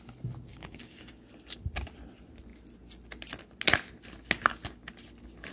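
Clear plastic packaging bag crinkling and crackling as it is handled, in irregular sharp crackles, the loudest about three and a half seconds in.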